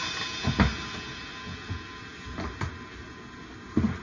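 A few soft knocks and bumps at a drum kit, with a sharper click near the end, as the child moves about on the stool and reaches down toward the hi-hat pedal; no drum is played.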